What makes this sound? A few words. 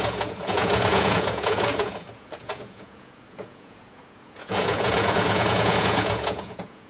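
sewing machine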